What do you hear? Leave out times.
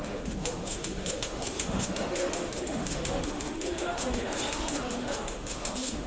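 A knife being drawn rapidly back and forth along a steel honing rod, a quick run of sharp metallic strokes.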